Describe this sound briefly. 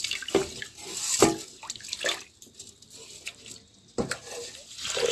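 Raw rice being washed in an aluminium pressure cooker.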